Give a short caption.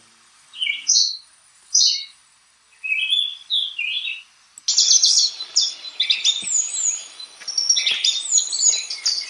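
Small birds chirping.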